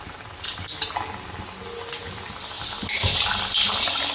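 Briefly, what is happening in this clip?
Corn vadas deep-frying in hot oil.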